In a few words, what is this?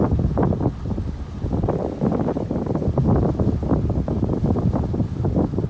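wind noise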